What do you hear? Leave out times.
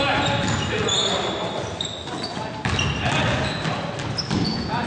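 Basketball game sounds in a gym: a ball bouncing repeatedly on the hardwood floor, short high squeaks and indistinct shouting from players, all echoing in the hall.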